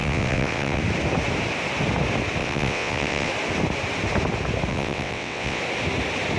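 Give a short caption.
A river in flood rushing steadily, its muddy water making a loud, even roar, with wind buffeting the microphone.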